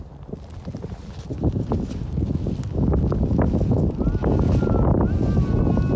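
Plastic sled sliding and scraping over crusted snow as it sets off downhill, a rough crunching that grows louder from about a second in. A high, drawn-out tone joins near the end.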